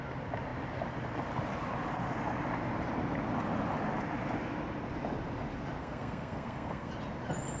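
Road traffic passing close by: a car and then a passenger van go by, their tyre and engine noise swelling a little around the middle. A shuttle bus arrives near the end, with a brief high squeal.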